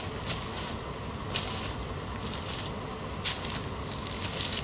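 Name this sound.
dry leaves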